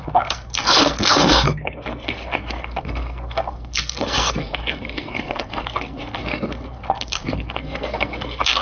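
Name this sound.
eating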